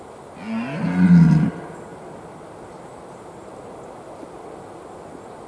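Red deer stag roaring in the rut: one deep roar about a second long, starting under a second in, growing louder and then cutting off sharply.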